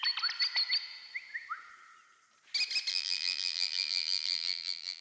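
Birds chirping with short falling whistles. After a brief pause, a cycle-rickshaw's bell is rung rapidly, about nine rings a second, until near the end.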